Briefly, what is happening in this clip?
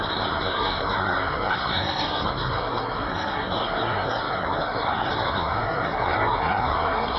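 Small birds chirping in short, scattered calls over a steady outdoor background hiss.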